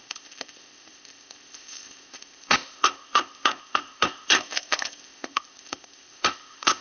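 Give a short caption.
A knife being batoned through a beech branch.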